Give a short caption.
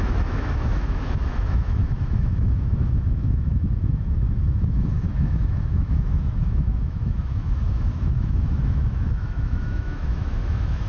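A tram running along the track, heard from inside the car: a steady, loud, low rumble of wheels on the rails and the running gear.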